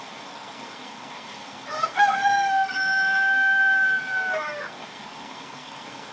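A rooster crows once, starting about one and a half seconds in: a quick rising opening, a long held note, and a falling drop at the end. A steady background hiss lies under it.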